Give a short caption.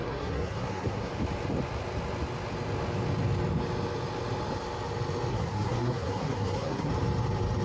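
Caterpillar crawler dozer running steadily as it tracks across bare dirt, its diesel engine and moving steel tracks heard from outside.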